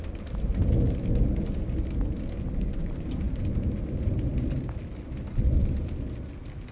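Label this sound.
thunder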